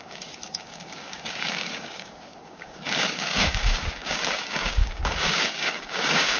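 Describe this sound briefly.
Dry leaves and brush crunching and crinkling underfoot while walking through the woods.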